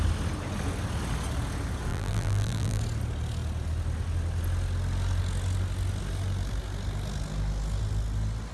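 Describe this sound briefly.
Motor vehicle engines running in the street.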